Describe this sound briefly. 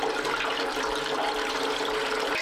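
Lemon juice wrung from a loofah strainer, streaming and splashing into a basin of juice.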